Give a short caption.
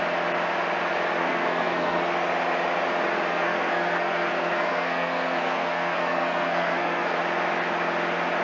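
Cabin noise of a single-engine light aircraft in level flight: the piston engine and propeller drone steadily, with a few constant low tones under an even rush of air.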